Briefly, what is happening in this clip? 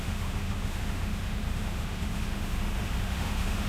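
Auto-rickshaw's small engine running with a steady low rumble, under the hiss of heavy rain and tyres on a wet road.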